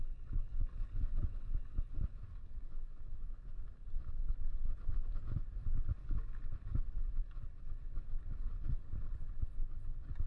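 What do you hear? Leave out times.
Mountain bike riding over rough trail, with many short knocks and rattles from the bike over bumps and wind buffeting the microphone.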